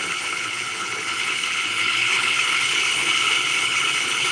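Vitamix blender motor running steadily, blending chopped apple with water, growing a little louder about two seconds in.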